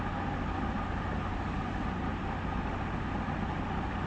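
Steady background noise, an even hiss with a low electrical hum underneath, unchanging throughout, with no distinct events.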